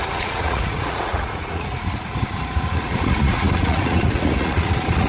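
Fishing boat's engine running steadily, its sound mostly low-pitched, swelling slightly about halfway through.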